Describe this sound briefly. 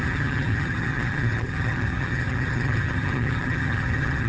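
Weight-shift microlight trike in flight: its pusher engine runs at a steady cruise, with air rushing past the open cockpit.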